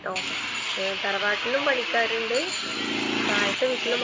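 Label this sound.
power tool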